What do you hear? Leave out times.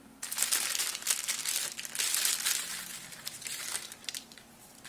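Instant ramen being made in a ceramic bowl.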